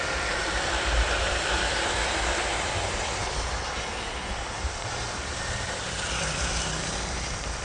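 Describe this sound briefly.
Heavy diesel trucks passing close by on a wet road: engine rumble and tyre hiss.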